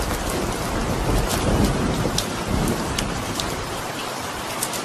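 Steady rain with scattered drop ticks, and low thunder rumbling under it that dies away about four seconds in.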